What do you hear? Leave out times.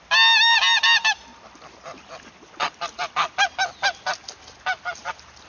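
A Pilgrim gander honking in a loud, rapid run of about six calls, his reaction to his mate crying out for him from a distance. Three shorter, quieter runs of honks follow.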